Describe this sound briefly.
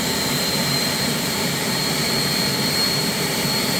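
Turbomeca gas turbine engine running steadily on a test stand during a ground run: a loud, even roar with a high turbine whine on top.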